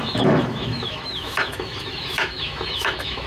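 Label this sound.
knife chopping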